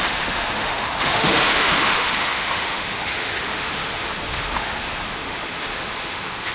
3. waves, close recording, beach, portugal
A very close recording of waves coming to the beach. I did it to get more details on the small differenc sounds waves are producing.
beach, portugal, sea, shore, water, waves